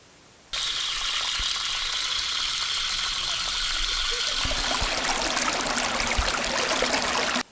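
Tap water running in a thin stream into a stainless steel sink, starting and stopping abruptly. The splashing grows fuller about halfway through.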